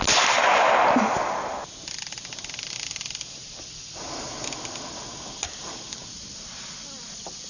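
Seneca Dragon Claw .50 caliber PCP air rifle firing on high power: a sharp report followed by a rush of air that fades over about a second and a half. A rapid ticking rattle follows, then a single sharp click a little over five seconds in as the rifle's action is worked.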